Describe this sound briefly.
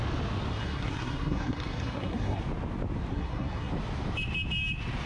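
Steady road and traffic noise from driving along a busy two-lane highway, broken by short vehicle horn toots.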